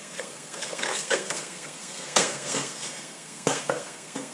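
Kitchen handling noises: a cardboard box of rusks rummaged and set down on a stone counter, then a wall cupboard door opened, giving a few scattered knocks and clicks over a light rustle, the sharpest about halfway through.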